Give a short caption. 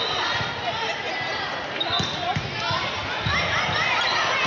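Volleyball rally in a large gym: the ball is struck with a few sharp smacks.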